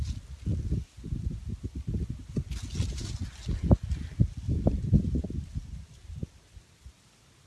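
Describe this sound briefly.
Hands twisting strips of cedar bark into cordage close to the microphone: irregular low thumps and soft rustling of bark and fingers.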